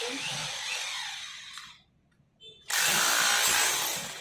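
Cheap Chinese-made rotary hammer drill with a pointed chisel bit, run in two short bursts, about two seconds and then a louder second and a half. In the second burst the bit is pressed onto a stack of bricks.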